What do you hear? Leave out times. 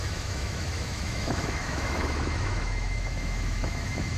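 Wind buffeting the microphone over the steady drone of a rescue vessel's engines and the sea.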